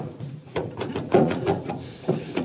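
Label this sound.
ratchet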